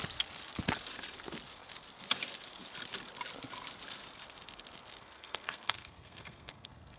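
A small campfire being built up: burning birch bark and kindling crackling while handfuls of dry twigs are laid on, giving irregular sharp crackles and rustling clicks.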